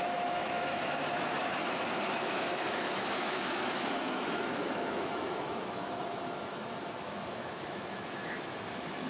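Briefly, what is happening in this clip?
Indian Railways WAP-7 electric locomotive and its passenger coaches passing at speed.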